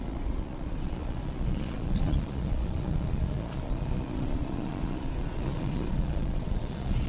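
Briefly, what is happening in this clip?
Scania P250 truck's diesel engine running at driving speed with tyre and road noise on a wet road, heard from inside the cab. A few faint swishes of the windscreen wipers come through over the steady rumble.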